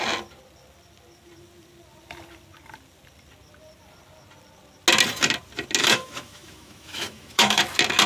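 Stainless steel mug knocking and scraping against a steel milk bucket and jug as milk is scooped out and poured through a strainer. The clinks come in two quick clusters about halfway through.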